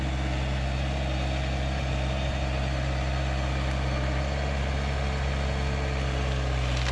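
Vermeer 725 mini skid steer's engine running steadily as the machine creeps forward, with one sharp knock near the end as the TMK 200 tree shear's jaws close on a tree trunk.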